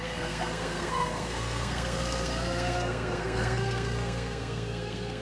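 Electric regional express train pulling away, a low rumble with a motor whine that slowly rises in pitch, growing louder to about three and a half seconds in and then easing.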